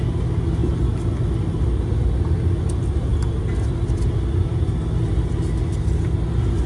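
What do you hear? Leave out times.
Steady low mechanical rumble, like an engine or machine running nearby, with a few faint clicks.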